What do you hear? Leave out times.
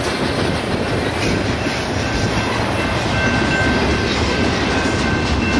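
BNSF double-stack intermodal freight train rolling past: a steady clatter of wheels on rail from the container cars, with faint thin high squeal tones from the wheels.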